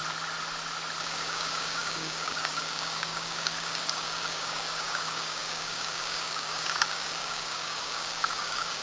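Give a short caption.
Kayak paddle dipping into calm shallow water: quiet drips and small splashes scattered through a steady hiss, with a thin high steady whine.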